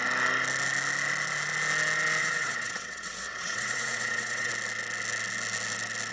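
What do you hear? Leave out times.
Motorcycle engine running under way over steady wind and road noise.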